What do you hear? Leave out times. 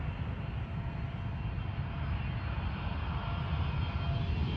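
Jet airliners on approach passing low overhead.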